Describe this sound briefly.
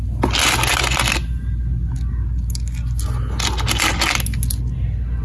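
Black alloy-steel socket head cap screws clinking and rattling in a metal parts drawer as a hand digs through them and picks some out, in about four short bursts over a low steady hum.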